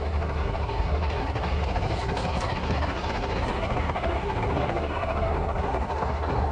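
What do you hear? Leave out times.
Narrow-gauge steam locomotive working a train, heard at a distance as a steady blurred running sound that grows a little louder as it approaches.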